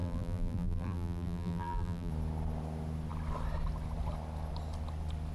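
A motor running steadily in the background: a low, even hum.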